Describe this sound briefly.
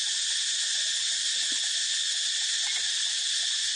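Water running and splashing over a basket of vegetables being rinsed.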